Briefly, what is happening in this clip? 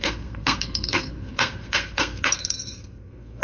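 Small round metal eyeshadow pans from a ZOEVA Caramel Melange palette clinking and rattling on concrete as the palette is pulled apart: many quick, sharp clicks and taps.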